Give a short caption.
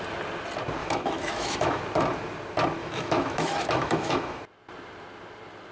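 Food sizzling in a frying pan while a utensil stirs and clinks against the metal.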